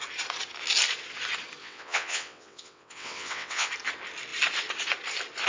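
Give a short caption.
Tea-dyed paper being torn by hand along its edge in short rips and rustles.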